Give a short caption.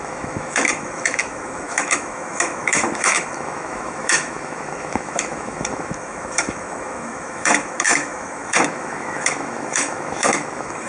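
Beads of a Chinese abacus (suanpan) being flicked up and down by fingers while adding the numbers one to twenty-four.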